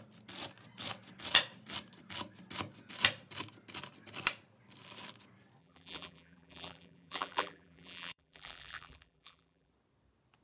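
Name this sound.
floral foam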